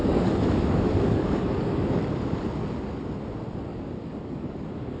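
Rough ocean surf breaking against jetty boulders: a wave crashes and washes over the rocks, loudest at the start and slowly fading over the next few seconds.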